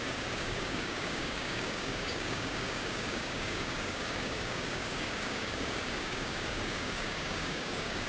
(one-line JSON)
{"title": "Thunder over Chuncheon Lake (early August) 춘천호수 천둥(8월 시작때에)", "date": "2020-08-07 22:30:00", "description": "Thunder over Chuncheon Lake (early August)_춘천호수 천둥(8월 시작때에)...recorded at the beginning of the monsoon season...this year there were continuous rains and daily thunder storms throughout August and into September...this was recorded late at night in a 8-sided pagoda on the edge of Chuncheon lake...the sounds reverberate off the surrounding hills and travel clearly over the lake...", "latitude": "37.87", "longitude": "127.69", "altitude": "91", "timezone": "Asia/Seoul"}